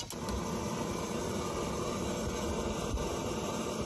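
Gas canister camp stove: a sharp click right at the start, then the burner running with a steady rushing hiss. A single knock about three seconds in, as the pan goes onto the stove.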